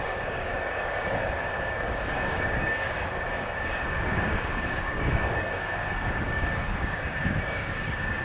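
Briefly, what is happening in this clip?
F-4EJ Kai Phantom II's twin J79 turbojet engines running at taxi power: a steady high-pitched whine over a fluctuating jet rumble.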